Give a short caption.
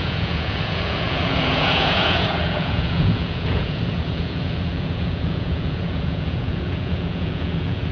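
Car driving on a wet road, heard from inside: steady road and tyre noise with wind buffeting the microphone.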